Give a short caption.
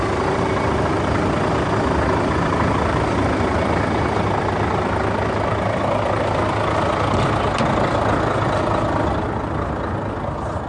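Volvo FH500's 13-litre straight-six diesel idling steadily.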